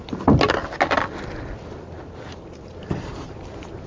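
A few sharp metallic clicks and clinks about half a second and about a second in, then a faint click about three seconds in: handling noise between shooting strings.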